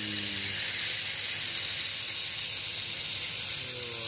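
Tamiya Mini 4WD's small electric motor running steadily, spinning the drivetrain and wheels with a high, even whirring hiss.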